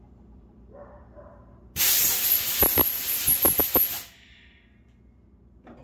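Compressed air from an air hose blowing into the spark plug hole of a Neotec top-handle chainsaw, a loud hiss of about two seconds starting about one and a half seconds in, with several short pulses near its end, to clear debris out of the cylinder.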